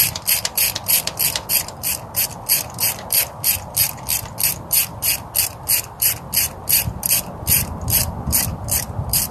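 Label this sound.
ratchet wrench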